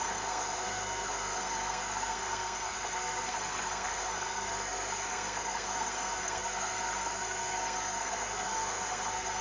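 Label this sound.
lathe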